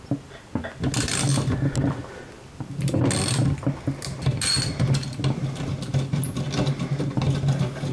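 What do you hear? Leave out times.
Socket ratchet clicking in several bursts as bolts are backed out of a car's condenser fan mounting bracket, with the clink of steel tools between the bursts.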